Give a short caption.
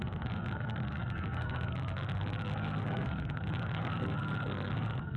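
Motorcycle riding at steady road speed: the engine's steady drone mixed with heavy wind rush on the microphone.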